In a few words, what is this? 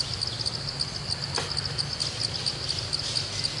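insects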